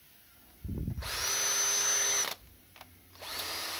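Kress cordless drill, running on an 18 V Makita battery with its replacement chuck, spun up twice as a test. After a low thump, it runs at full speed with a steady whine for about a second and a half. It stops, then starts again more quietly at a lower speed.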